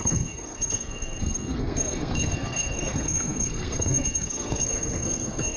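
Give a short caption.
Santa Cruz Heckler mountain bike descending a rough forest dirt trail at speed: continuous clatter and rattle of the bike and tyres over the ground, with wind noise, and a thin high ringing tone on top.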